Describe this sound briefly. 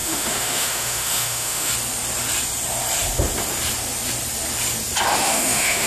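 Airbrush spraying paint: a steady high air hiss from the nozzle.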